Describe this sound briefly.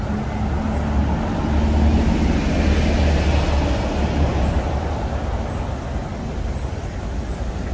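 Passing road traffic.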